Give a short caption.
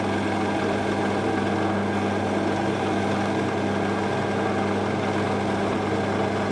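Record Power benchtop pillar drill running at speed with a Forstner bit boring steadily into softwood: a steady motor hum under continuous cutting noise as big shavings pour out. The drill is running too fast for the bit and is heating up a little.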